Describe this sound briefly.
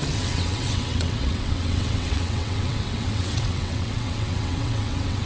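Car engine idling, a steady low hum heard from inside the cabin.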